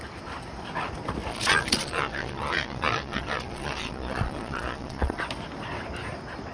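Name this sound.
dog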